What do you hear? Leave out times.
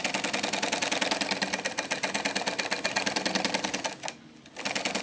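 NC 81200SN twin-needle netting machine sewing binding tape onto a net at speed, with a rapid, even clatter of stitching.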